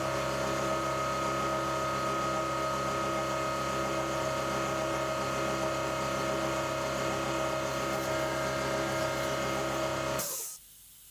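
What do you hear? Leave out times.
Air compressor motor running steadily.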